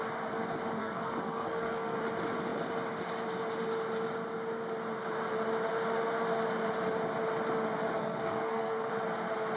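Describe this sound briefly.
Self-propelled forage harvester chopping maize and blowing it into a trailer, with a John Deere tractor running alongside: a continuous machine drone with a steady high whine, growing louder as the machines come closer.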